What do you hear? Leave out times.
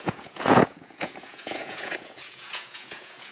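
Irregular clicks and knocks of a dog and a person moving about on a hardwood floor.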